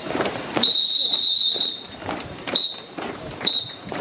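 Whistle blown in sharp, high blasts: a short one, a long one lasting about a second, then two more short ones.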